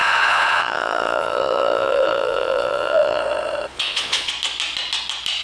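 A man's drawn-out wordless vocal reaction, slowly falling in pitch, for about four seconds. It is followed by a quick run of sharp clicks, about eight a second, over the last two seconds.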